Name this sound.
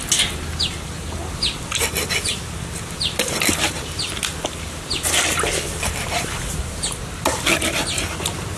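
water, cleaver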